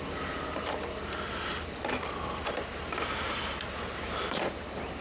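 Handling of a discarded PS4 console's plastic casing: a scatter of short clicks and knocks, the sharpest near the end, over a steady low hum.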